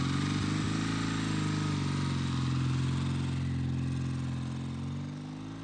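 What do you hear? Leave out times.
Vintage British motorcycle engine ticking over unevenly.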